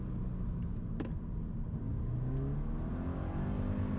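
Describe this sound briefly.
Subaru BRZ's 2.0-litre flat-four engine heard from inside the cabin, its pitch climbing under acceleration and dropping back several times as the car is driven through bends, over steady tyre and road noise. A few brief sharp clicks.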